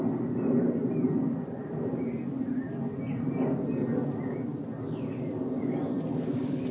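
Outdoor rural ambience: scattered short bird chirps over a steady high insect whine. Near the end, a brief loud rustle of leaves as the plants are brushed past.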